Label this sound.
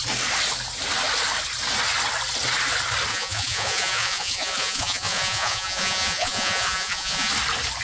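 water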